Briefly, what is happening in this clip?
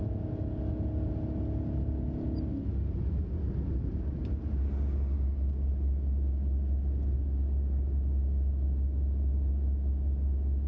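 Car cabin noise while driving on a wet road: a steady low rumble of tyres and engine.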